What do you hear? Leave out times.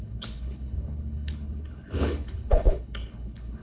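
Close-up eating sounds: a person chewing corn coated in seafood-boil sauce, with scattered wet mouth clicks and a soft breath.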